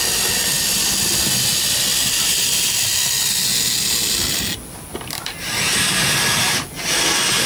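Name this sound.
hiss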